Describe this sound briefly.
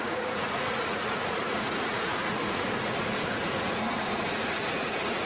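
Steady, loud din of a bucket-line gold dredge at work: an even, unbroken rushing noise of machinery, gravel and water.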